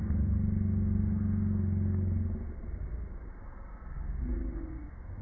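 A low, steady engine-like hum for about three seconds, fading out, then a quieter stretch.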